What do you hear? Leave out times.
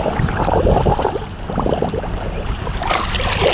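Rustling and knocking from a body-worn action camera rubbing against clothing as the wearer walks.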